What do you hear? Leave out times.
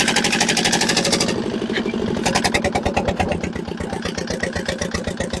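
Benford dumper's diesel engine running with no exhaust fitted, a rapid, even chugging as the dumper is driven along.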